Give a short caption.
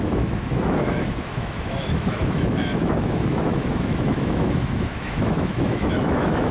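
Wind buffeting the camera microphone, a steady low rumble.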